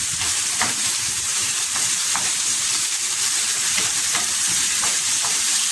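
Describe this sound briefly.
Chopped tomatoes and onions sizzling in hot oil in a nonstick frying pan.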